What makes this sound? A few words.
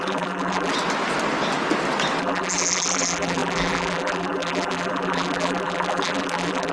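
bird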